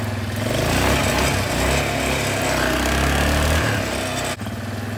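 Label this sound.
ATV engine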